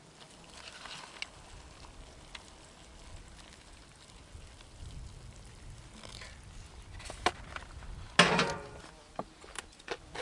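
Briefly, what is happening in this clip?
Meal-preparation handling sounds: scattered clicks and taps on an enamel plate and the crinkle of a foil lid being peeled off an instant-food cup.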